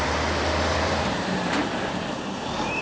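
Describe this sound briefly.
Road traffic driving past close by: heavy vehicles, including a lorry, passing with a loud low engine rumble and a rush of tyre noise.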